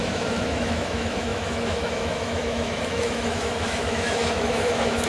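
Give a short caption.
Iron-ore train of GDT wagons rolling past at speed, a steady rumble of wheels on rail with a steady hum running through it, while the SD80ACe helper locomotive pushing at the tail draws nearer.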